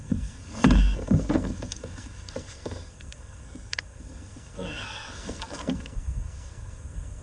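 Knocks and clatter of gear against a plastic Hobie fishing kayak's hull while a caught bass is handled and fish grips are clipped onto it. The heaviest knocks come about half a second in, then a few sharp clicks, and a rustling stretch around four and a half seconds in.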